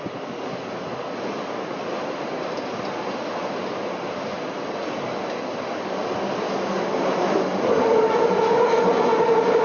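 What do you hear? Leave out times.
Red Keikyu electric train passing close by, its rumble building.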